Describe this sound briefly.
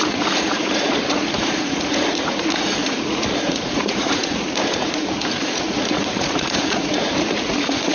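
Mountain bike rolling fast over a dirt track: a steady hum from the tyres and drivetrain with frequent small clicks and rattles over bumps.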